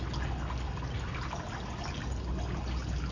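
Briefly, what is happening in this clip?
Small garden fountain's water trickling and dripping steadily off the rim of its flower-shaped basin.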